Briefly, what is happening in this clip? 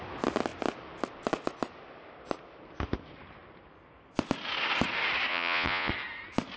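Aerial fireworks display.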